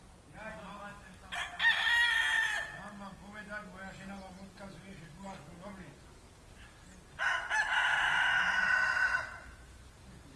Očová, Slovakia, Mateja Bela Funtíka - o osveti / on enlightenment
Binaural recording made at the birthplace of the proponent of Slovak Enlightenment Matej (Matthias) Bel (1684 – 1749)